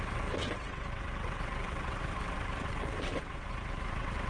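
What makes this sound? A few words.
post driver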